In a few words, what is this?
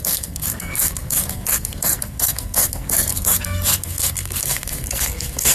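spray bottle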